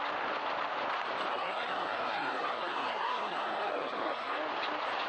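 Off-road race vehicle's engine running steadily at speed on a dirt trail, heard under loud, even rushing road and wind noise.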